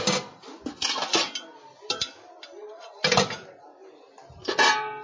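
Stainless steel cookware clanking as lids, pots and a jug are handled and knocked against each other: a run of sharp metallic knocks, the last a half, about four and a half seconds in, ringing on briefly as it fades.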